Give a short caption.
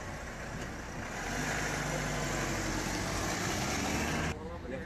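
A road vehicle's engine running with a steady low hum.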